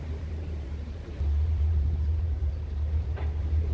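Passenger boat's engine running with a steady low rumble, heard from the open deck beside the helm console, stepping up louder about one and a half seconds in.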